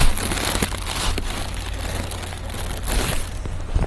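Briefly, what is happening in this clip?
Clear plastic barber's cape crinkling and rustling.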